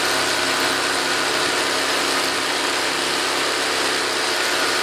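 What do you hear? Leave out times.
Jigsaw running steadily as its blade saws across a yew board, working through the board's hard centre.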